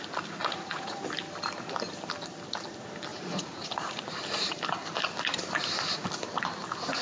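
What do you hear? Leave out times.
A pug chewing and eating chunks of food, with irregular wet clicks, smacks and crunches, a few louder than the rest.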